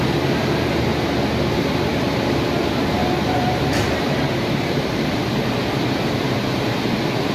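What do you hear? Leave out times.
Passenger coaches of an express train rolling past slowly as it pulls out of the station, a steady rumble and clatter of wheels on rail.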